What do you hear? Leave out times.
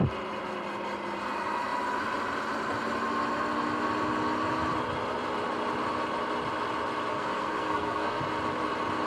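Sur-Ron X electric dirt bike under way: a steady motor and drive whine whose pitch drifts slowly up and down with speed, over a constant hiss of tyre and wind noise.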